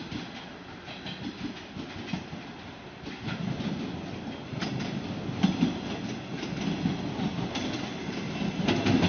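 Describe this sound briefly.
JR West 115 series electric train pulling away from a station and passing close by, its wheels clicking over rail joints and points.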